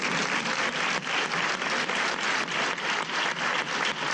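Audience applauding steadily, individual claps standing out in a dense patter.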